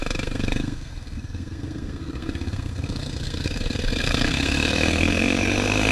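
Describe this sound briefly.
Dirt bike engine running as it is ridden, its pitch rising and falling as the rider revs and shifts.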